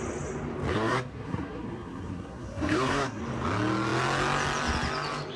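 Blue Thunder monster truck engine revving up and down repeatedly. It stops abruptly near the end.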